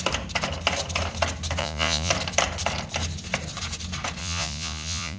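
Quick irregular clicking and rustling of a hand in a thin plastic glove screwing a toilet seat's fixing nut onto its bolt under the pan, thinning out near the end, over a steady low hum.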